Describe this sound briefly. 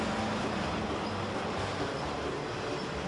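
Norfolk Southern diesel freight locomotives rolling past: a steady rumble of engines and wheels on the rails.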